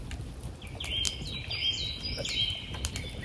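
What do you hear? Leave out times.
Songbirds singing: repeated phrases of quick, high chirps through the whole stretch, over a low rumble.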